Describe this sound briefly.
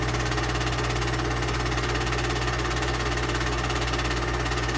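Movie projector running with a steady mechanical whir and low hum.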